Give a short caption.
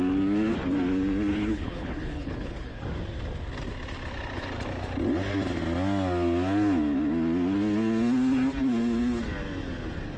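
Husqvarna TE 300 Pro two-stroke single-cylinder enduro motorcycle being ridden, its engine revving up hard in three bursts.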